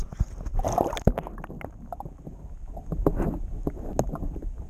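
Water splashing and sloshing at the side of a boat as a fish is held in the lake by hand and let go, with a string of short sharp knocks.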